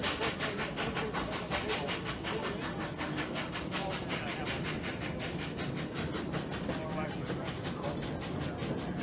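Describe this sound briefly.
Three-foot narrow-gauge steam train running, heard from an open car behind the locomotive.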